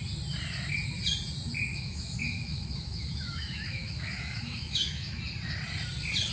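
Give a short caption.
Forest ambience: many short bird chirps and calls over a steady high insect drone, with a low steady rumble underneath.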